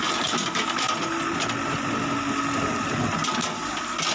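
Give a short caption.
JCB 3DX backhoe loader's diesel engine running steadily with a steady high whine.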